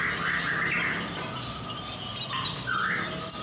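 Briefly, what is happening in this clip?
Several caged birds chirping and calling over one another.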